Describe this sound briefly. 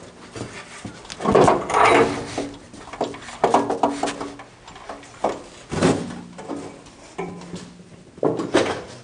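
Irregular metal clanks, knocks and rattles as a rusty steel radiator core support is worked loose and lifted off the front frame of a Chevy K10 pickup.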